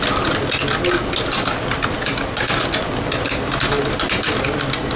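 Computer keyboard being typed on: quick, irregular keystroke clicks over a steady background hiss.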